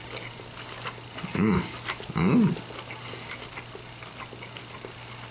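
A man chewing a mouthful of chicken stew, with faint mouth clicks. Twice he gives a short, closed-mouth 'mmm' of approval, a little under one and a half seconds in and again about a second later.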